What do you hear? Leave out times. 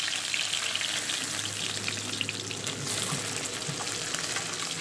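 Climbing perch (kawoi fish) frying in hot oil in a wok: a steady sizzle with crackling spatter, and a metal ladle scraping through the pan as the pieces are turned and lifted out.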